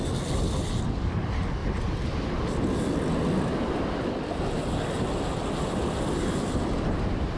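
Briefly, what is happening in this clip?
Rough sea surging and breaking against the rocks just below, mixed with wind rumbling on the microphone: a loud, steady wash of noise.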